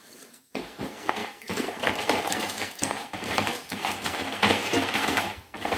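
Saw chains rattling and clinking, link on link and against a plastic tub, as they are stirred in water with a wooden spoon. A knock comes at the start, and a dense, steady clatter begins about half a second in.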